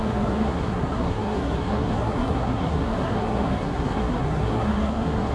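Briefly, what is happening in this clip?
Steady flight-deck noise of an Airbus A340-300 in the climb: an even rush of airflow with a low hum underneath.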